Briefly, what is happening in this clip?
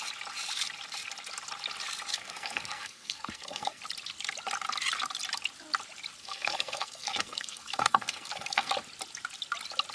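Water running from a hose into a part-filled plastic basin, a steady trickling splash, with irregular scraping clicks of a knife paring the skin off a tuber.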